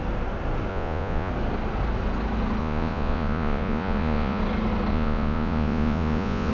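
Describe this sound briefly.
Busy street traffic: cars and double-decker buses running past, a steady low rumble.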